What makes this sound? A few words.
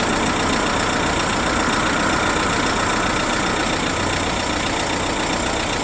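traffic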